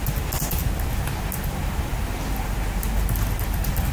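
Typing on a computer keyboard: irregular, scattered key clicks over a low steady hum.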